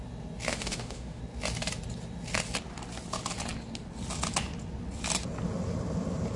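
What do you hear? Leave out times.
Plastic instant noodle packet crinkling as it is handled and torn open, in a string of short irregular rustles.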